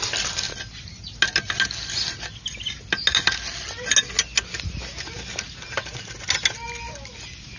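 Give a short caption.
Irregular metallic clinks and clicks of a spanner working a bolt on a steel jig that clamps a brass sprinkler nozzle.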